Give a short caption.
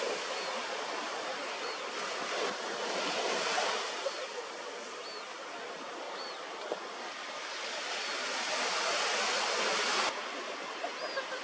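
Ocean surf washing onto a beach: a steady rushing noise that swells and eases.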